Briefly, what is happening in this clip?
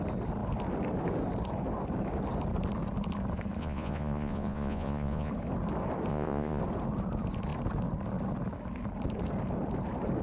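Wind buffeting the microphone over the running noise of a Specialized Rockhopper Comp mountain bike descending a rough dirt trail: tyres rolling on dirt and rock, with a constant rattle of small knocks from the bike.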